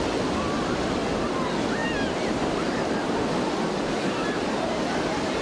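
Ocean surf breaking and washing in a steady rush, with a few faint high calls now and then.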